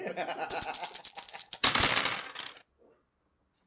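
A twelve-sided die rolled into a wooden dice box, clattering in a quick run of clicks for about two seconds before it settles.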